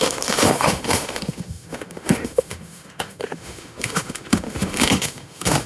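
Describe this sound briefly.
Clear plastic blister packaging and its cardboard backing being handled and pulled apart.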